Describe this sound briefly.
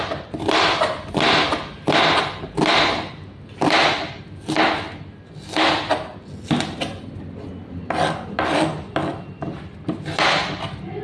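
Kitchen knife chopping red onion on a plastic cutting board.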